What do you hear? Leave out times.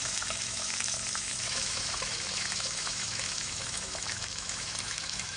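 Egg and sausage frying in a cast-iron skillet.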